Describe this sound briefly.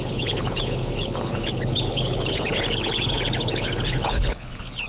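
A flock of wetland birds calling, many short high calls overlapping over a low rumble.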